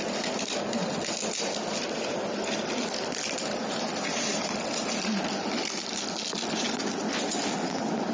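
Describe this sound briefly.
Dried ridge gourd crackling as it is broken open by hand, with many small, irregular clicks as its black seeds drop onto a concrete floor.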